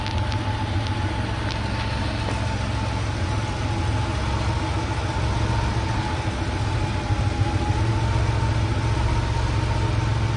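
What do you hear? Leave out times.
1988 Porsche 911 Carrera's air-cooled 3.2-litre flat-six idling steadily, with a thin steady whine over the low engine note.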